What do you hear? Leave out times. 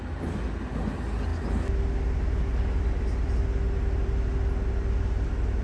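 Train noise at a railway platform.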